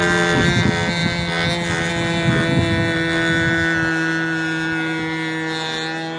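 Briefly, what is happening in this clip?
The 10 cc petrol engine of a radio-controlled model Beagle B121 running steadily in flight.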